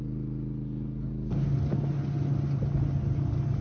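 A steady low engine hum, then about one and a half seconds in, a sudden change to a boat running under way: a louder, steady motor drone with a rush of wind and water over it.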